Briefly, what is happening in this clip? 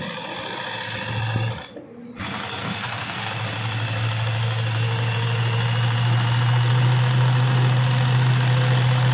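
Vintage sewing machine running steadily as it stitches through cloth, with a steady low hum under the clatter of the mechanism; it is being test-run after its rust was cleaned off and it was oiled.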